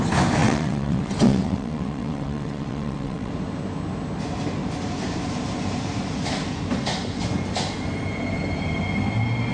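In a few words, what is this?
subway train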